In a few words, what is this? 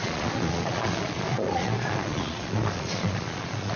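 knock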